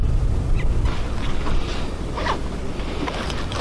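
Footsteps crunching and scuffing on dry desert ground and brush, with clothing rustling, as scattered short scratchy sounds over a low rumble.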